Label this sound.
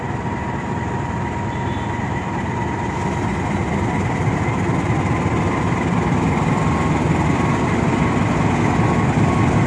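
diesel locomotive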